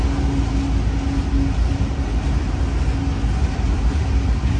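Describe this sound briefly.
Diesel-electric freight locomotives (GE CW44AC) running past.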